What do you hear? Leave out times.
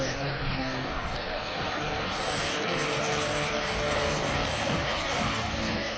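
Radio-controlled scale model helicopters flying past.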